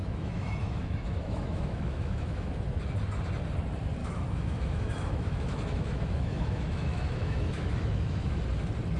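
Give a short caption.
Freight cars rolling past: covered hoppers, a gondola and coal hoppers, with steel wheels rumbling and clicking over the rail joints.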